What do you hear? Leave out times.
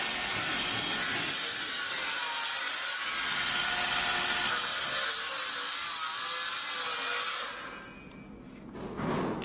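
Cordless circular saw cutting through the OSB skin of a structural insulated panel, in two long cuts.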